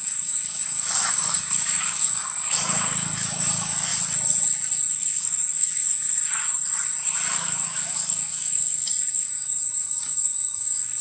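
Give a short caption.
Steady high-pitched drone of insects singing, with a few faint brief rustling noises over it.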